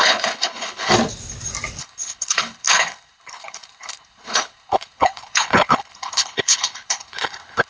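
Hands packing wires into a brass chandelier body and fitting its brass cap: a soft rustle of wire near the start, then scattered small clicks and taps of metal on metal, the sharpest about three seconds in.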